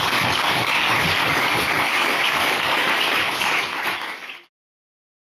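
Audience applauding: dense, steady clapping from many people that cuts off suddenly.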